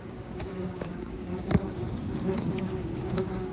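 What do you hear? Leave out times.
Yellowjacket wasps buzzing at the entrance of their paper nest: a steady hum of wingbeats that wavers in pitch and loudness as the wasps move about.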